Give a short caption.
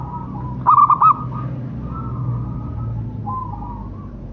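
Zebra dove (perkutut) cooing: a few short, loud single coos.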